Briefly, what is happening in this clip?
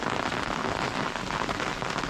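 Steady rain falling, a dense hiss of many small drop impacts.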